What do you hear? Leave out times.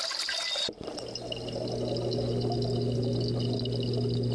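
Rustling and splashing as a waterproof camera is plunged into a fish tank.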